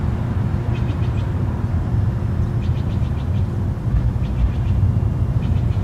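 Small bird chirping in about four short runs of quick, high notes, over a steady low rumble.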